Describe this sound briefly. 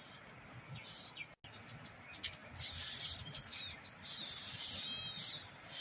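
Songbird nestlings giving rapid, high, repeated begging chirps as a parent feeds them, over a steady high-pitched insect drone.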